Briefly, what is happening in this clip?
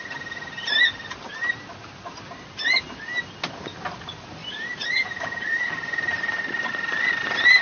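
Caged canaries singing.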